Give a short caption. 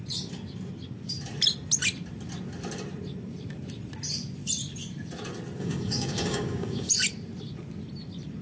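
Caged Fischer's lovebirds giving short, sharp, high chirps and clicks scattered through.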